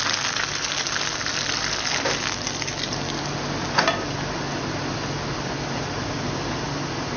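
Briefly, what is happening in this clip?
Beaten egg sizzling in a nonstick frying pan as chopsticks twist it into a tornado omelet.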